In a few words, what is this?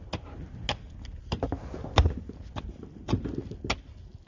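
tool strikes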